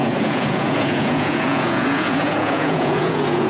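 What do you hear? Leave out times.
A pack of dirt late model race cars' V8 engines running hard around a dirt oval, a loud continuous engine noise whose pitch wavers as the cars go through the turns.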